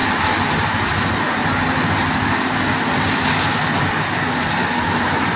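Steady hiss of a fire hose jet spraying water and foam, over the even drone of an engine running.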